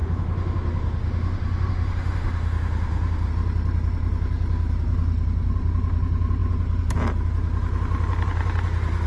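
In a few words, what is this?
UTV sprayer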